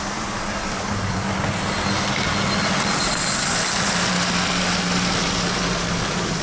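00 gauge model diesel locomotive running along the track, its small electric motor giving a steady low hum. It grows louder around the middle as it passes close by, with a few light clicks.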